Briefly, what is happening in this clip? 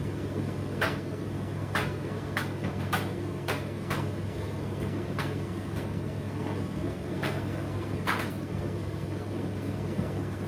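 Indesit IDC8T3 condenser tumble dryer running mid-cycle: a steady low hum from the motor and drum, with irregular light clicks and knocks scattered through it.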